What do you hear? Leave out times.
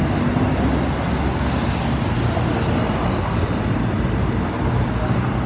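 Distant rumble of an Airbus A321neo's CFM LEAP-1A turbofans as the airliner climbs away, slowly fading, with wind buffeting the microphone.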